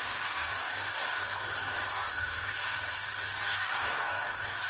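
Gravity-feed airbrush spraying paint: a steady hiss of air, over the low hum of a small hobby air compressor.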